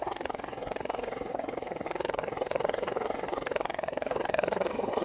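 Helicopter running steadily, its rotor giving a fast, even pulse.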